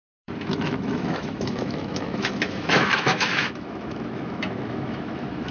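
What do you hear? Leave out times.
Ratchet and socket on an oil filter as it is worked loose under the vehicle: scattered metal clicks, knocks and scrapes over a steady background hum.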